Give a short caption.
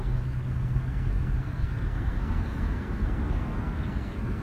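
Geese honking a few times.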